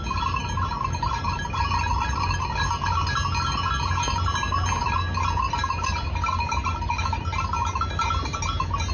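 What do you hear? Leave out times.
Many livestock bells clanking and ringing irregularly, several bell tones sounding at once.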